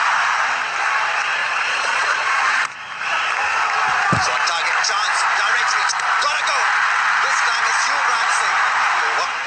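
Large stadium crowd cheering and shouting, a dense steady roar of many voices, with a brief drop about two and a half seconds in.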